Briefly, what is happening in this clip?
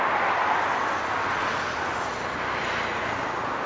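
Surf breaking on a sandy beach.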